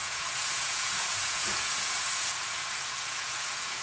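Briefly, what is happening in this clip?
Chicken pieces and shrimp frying in a pan on a gas burner: a steady, even sizzle.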